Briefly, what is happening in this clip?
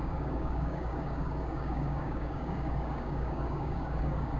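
Steady low mechanical hum with a faint steady whine.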